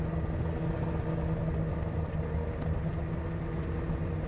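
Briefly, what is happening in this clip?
Several two-stroke racing snowmobiles idling together on a start line, a loud steady engine drone.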